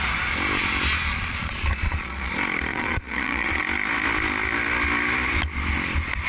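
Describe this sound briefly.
Dirt bike engine revving up and down as it accelerates and shifts around a motocross track, heard from a helmet camera on the rider.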